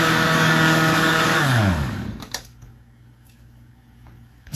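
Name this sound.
blender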